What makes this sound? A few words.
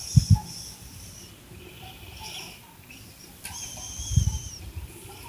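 thump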